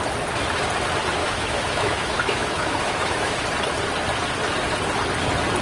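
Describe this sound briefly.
Shallow forest stream trickling over rocks: a steady babble of running water, with a few isolated sharp ticks standing out.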